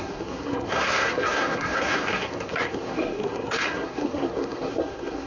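Roasted cashews handled by hand in a steel plate of salt and dropped into a glass bowl: a scraping rustle about a second in, then a few light clicks of nuts landing, the sharpest just past the middle.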